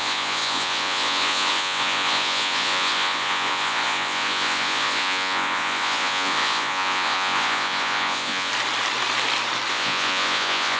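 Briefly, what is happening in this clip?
Cabbage and green beans sizzling as they sauté in a large pan, a steady frying hiss.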